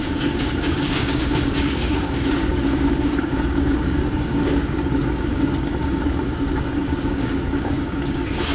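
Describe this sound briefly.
Curry chicken simmering in a covered pot, bubbling and sizzling under a glass lid, with a steady low hum throughout.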